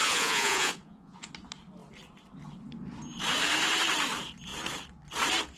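Cordless drill with a tiny drill bit run in short bursts, its motor pitch rising as it spins up and falling as it winds down: two runs of about a second each, then three brief blips near the end.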